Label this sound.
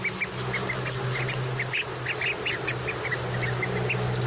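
duckling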